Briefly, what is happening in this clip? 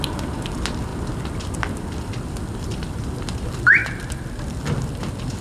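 Burning Porsche Cayenne: a faint, steady fire crackle with many scattered sharp pops.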